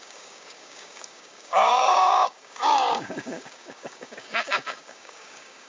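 A loud, drawn-out cry about two seconds in, followed by a shorter cry that falls in pitch and another brief cry near the end.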